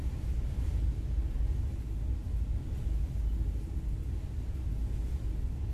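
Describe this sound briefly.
Steady low rumble of a train's wheels running over the rails of a steel truss bridge, heard from inside a moving passenger coach.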